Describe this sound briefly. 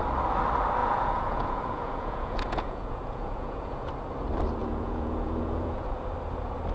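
Car engine and tyre noise heard from inside a moving car.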